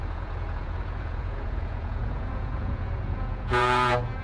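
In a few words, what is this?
truck horn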